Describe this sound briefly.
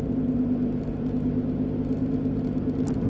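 A car being driven at a steady cruise, heard from inside the cabin: a steady engine hum over tyre and road rumble.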